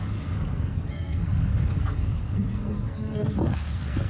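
Male lion giving low, rumbling grunts, calling to the pride.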